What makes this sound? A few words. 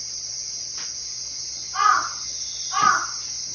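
crow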